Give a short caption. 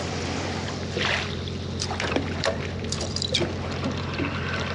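Water lapping and sloshing against a boat's hull, with a few short splashes and knocks scattered through, over a low steady hum.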